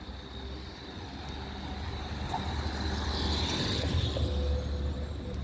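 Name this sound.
car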